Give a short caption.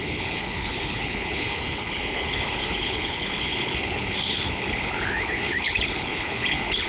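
Natural bush chorus.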